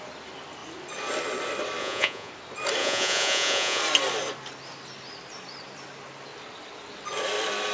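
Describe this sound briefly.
Radio-controlled model truck's electric drive motor and gearbox whining in five short spurts, the pitch rising and falling each time as the truck speeds up and slows down.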